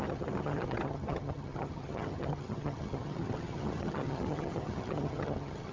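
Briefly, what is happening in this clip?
Wind buffeting the microphone in uneven gusts aboard a vessel at sea, over a steady low engine drone.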